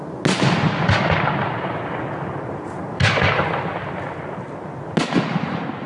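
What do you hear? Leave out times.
Fireworks bursting.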